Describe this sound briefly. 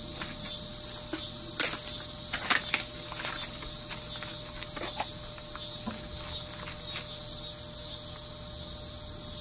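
Steady high-pitched insect chorus of crickets, with a few sharp clicks and knocks from hands working a small filter off the outboard motor.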